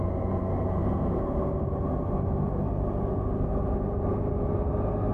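The running sound of a JR East E231-0 series electric commuter train (motor car MoHa E231-110, Mitsubishi IGBT VVVF), heard from inside the car. It is moving at a steady speed: a continuous rumble of wheels on track under a steady hum, with no change in pitch.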